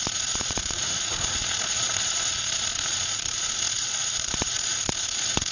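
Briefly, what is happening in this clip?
MAG (gas metal arc) welding arc running steadily on a vertical-up butt weld in 12 mm steel plate: a continuous frying crackle peppered with many small spatter clicks.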